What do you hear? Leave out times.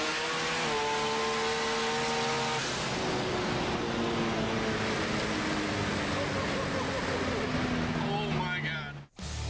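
Two turbocharged Nissan GT-Rs, an R35 and an R32, racing from a standing start: their engines climb in pitch through the gears, dropping back at each shift.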